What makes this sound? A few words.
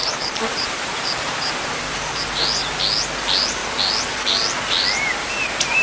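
bird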